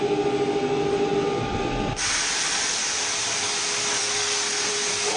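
CNC vertical milling machine running a high-feed milling pass with a 32 mm cutter at 1790 rpm: a steady whine, then about two seconds in a loud even hiss starts suddenly and cuts off abruptly near the end.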